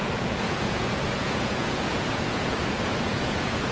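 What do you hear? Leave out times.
River rapids at a waterfall, whitewater rushing over rocks in a loud, steady, unbroken rush of churning water.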